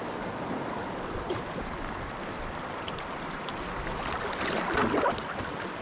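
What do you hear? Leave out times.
Steady rush of river water around a paddled canoe.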